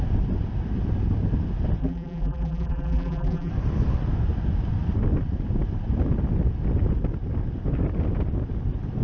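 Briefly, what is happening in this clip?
Steady wind buffeting the microphone of a bicycle rider moving at speed, a loud low rumble.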